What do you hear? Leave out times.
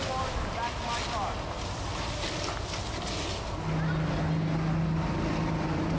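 A burning RV trailer crackling under a firefighter's hose spray, with wind on the microphone and faint distant voices.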